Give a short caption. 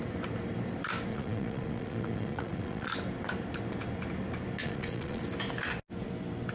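Scattered sharp metallic clicks and clacks from the Tikka T3x rifle's bolt being worked by its custom extended bolt handle.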